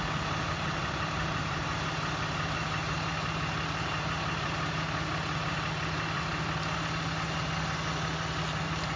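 A vehicle engine idling: a steady, low hum that holds an even pace and level.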